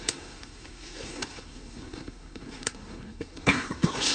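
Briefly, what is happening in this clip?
Scattered clicks and knocks of handling.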